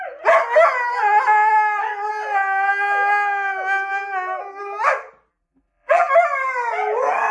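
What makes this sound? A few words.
dog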